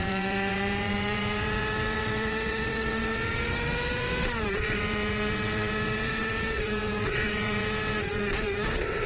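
A 2008 Yamaha R6's 600 cc inline-four, running through an Akrapovic megaphone exhaust at high revs. Its pitch climbs steadily for about five seconds, drops sharply with a quick upshift, then holds steady with a few brief throttle blips near the end, over wind rush.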